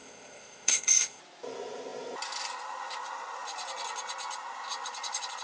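Hand file rasping across a metal bar clamped in a bench vise, in quick, evenly repeated strokes. A brief loud knock comes about half a second in, before the filing starts.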